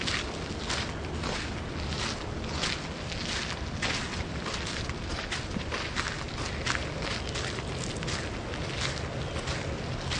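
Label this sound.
footsteps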